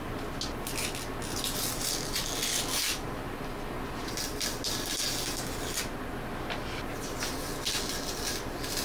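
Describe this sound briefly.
Clear protective plastic film being peeled off glossy speaker fronts, crackling and rustling in several short spells with pauses between.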